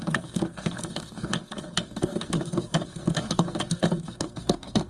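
Metal spoons stirring in a ceramic bowl of borax water and a plastic cup of watery glue mixture, clinking and scraping against the sides in many quick, irregular ticks.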